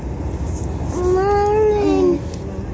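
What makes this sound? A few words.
pet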